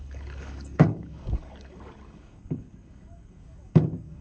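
Canoe paddling, with the paddle knocking against the side of the canoe: two sharp, loud knocks about three seconds apart and a few lighter ones between.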